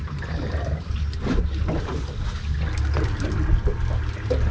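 Water lapping against a boat's hull over a low steady rumble, with scattered small knocks and clicks.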